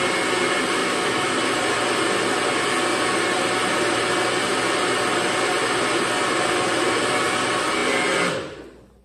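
Nutribullet personal blender's motor running steadily, blending a cup of green juice while the cup is held pressed down on the base. About eight and a half seconds in it cuts out and spins down with a falling whine.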